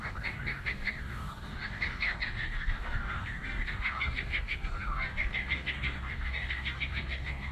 Liben Docks flooded - Frogs feast
During the flood the voices of frogs where reaching the bridge..
Česko, European Union, 5 June 2013